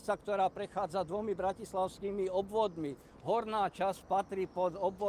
Unedited recording of a talk about local neighbourhood.
Bratislava, Slovakia, 13 June 2016